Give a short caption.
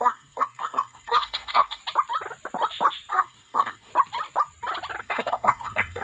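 White-breasted waterhens calling.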